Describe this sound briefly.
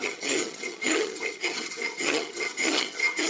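A spokeshave shaving a sheoak hammer-handle blank held in a vise, in quick repeated scraping strokes.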